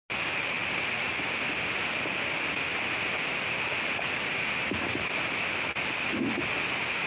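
Steady background hiss that drops out completely for about half a second just after the start, with a few faint short sounds around four and a half and six and a half seconds in.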